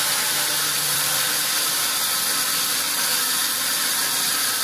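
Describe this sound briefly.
Band sawmill running steadily, its blade sawing through a large mahogany log: a continuous hiss with a faint high whine.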